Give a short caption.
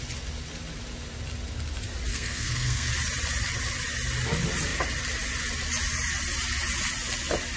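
Chicken drumsticks sizzling on a barbecue grill as barbecue sauce is brushed onto them.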